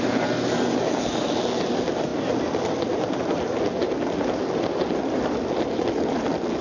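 Gauge 1 model train of bogie open wagons rolling past close by, the metal wheels running on the rails with a steady rumble and a rapid clatter of clicks over the rail joints.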